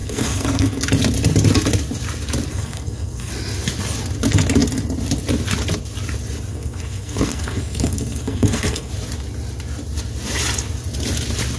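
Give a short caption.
A soapy sponge being squeezed by hand, giving many small irregular wet clicks and crackles.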